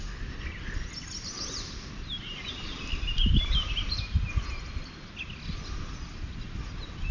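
Songbirds chirping and calling over a steady outdoor background. Short, low rumbling thumps come now and then, the strongest near the end.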